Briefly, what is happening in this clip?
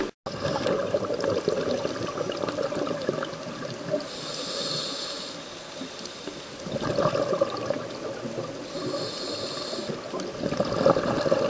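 Scuba diver breathing through a regulator underwater.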